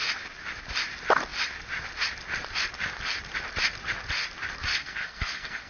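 A dog's walking steps heard through a camera worn on its collar: an even rhythm of short scuffs and rattles, about two to three a second, as the camera jostles with each stride. One brief, louder sound about a second in.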